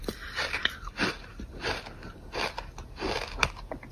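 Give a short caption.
Fine light gold beach sand being chewed in the mouth.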